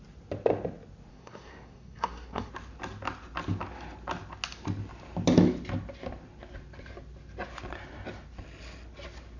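Scattered light clicks, taps and knocks of hard 3D-printed plastic casing parts being handled and screwed together with a hand screwdriver.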